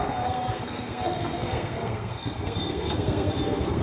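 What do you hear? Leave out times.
Scooter engine running under way, with road and wind noise and surrounding traffic.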